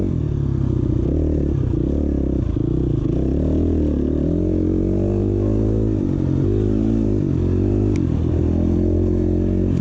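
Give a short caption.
KTM 350 XCF-W four-stroke single-cylinder dirt bike engine running under riding load, its pitch rising and falling with the throttle.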